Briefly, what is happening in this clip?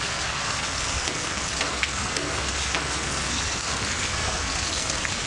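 Torrential rain pouring down, a dense, steady hiss of drops hitting pavement and grass.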